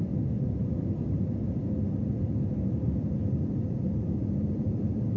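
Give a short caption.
Steady cabin noise inside an airliner in flight: jet engines and rushing air make a low, even rumble with a faint steady hum.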